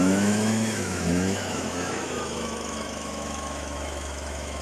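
Small engine of a power sprayer running steadily, a low hum with a thin steady whine, as the misting wand sprays. A voice is heard over it in the first second and a half.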